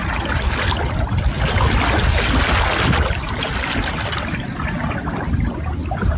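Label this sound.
canoe paddle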